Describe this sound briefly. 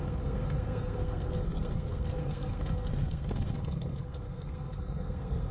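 A vehicle's engine running steadily, heard from inside the cab.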